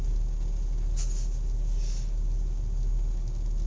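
Steady low rumble of a car heard from inside the cabin, with a couple of brief soft rustles about a second and one and a half seconds in.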